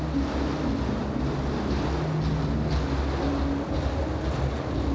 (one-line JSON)
{"title": "Riesaer Str., Dresden, Deutschland - Kältekonzert", "date": "2014-01-25 22:02:00", "description": "Window panes in former print shop vibrate during a concert by Jacob korn", "latitude": "51.08", "longitude": "13.73", "altitude": "116", "timezone": "Europe/Berlin"}